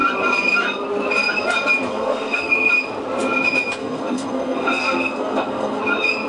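Trieste–Opicina historic tramcar running on its rails, heard from the front of the car, with short high wheel squeals repeating every half second to a second as it rounds the curve. A brief dropout near the end.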